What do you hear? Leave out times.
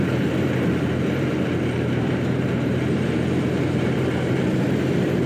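Yanmar mini excavator's diesel engine running at a steady drone as the machine digs.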